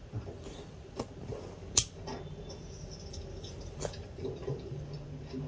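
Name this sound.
lighter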